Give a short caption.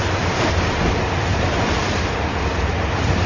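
Sea water rushing and foaming along the hull of a moving ferry, a steady wash with wind buffeting the microphone.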